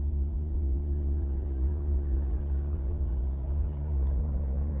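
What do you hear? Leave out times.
A steady low hum made of several held tones over a low rumble.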